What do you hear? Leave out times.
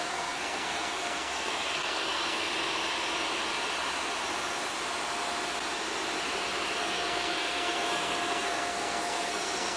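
Shark Stratos upright vacuum cleaner running on its hard-floor setting: a steady rush of motor and airflow with a constant whine in it as it sucks coffee grounds off a tile floor.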